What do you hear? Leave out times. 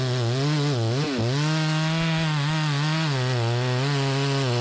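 Chainsaw running at full throttle while cutting through a rain tree log.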